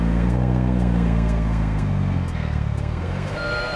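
A running vehicle engine revs up once and falls back over about three seconds. Near the end a truck's reversing alarm starts beeping.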